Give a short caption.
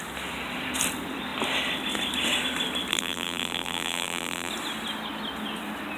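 Birds chirping faintly in short repeated calls over a steady outdoor hiss.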